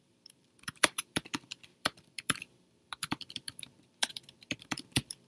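Typing on a computer keyboard: quick runs of key clicks, a short pause about two and a half seconds in, then more keystrokes.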